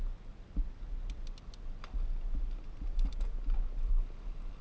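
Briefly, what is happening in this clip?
Mountain bike being ridden down a dirt singletrack.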